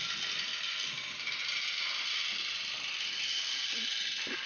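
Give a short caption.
Live electroacoustic sound: a dense, grainy, clicking noise texture.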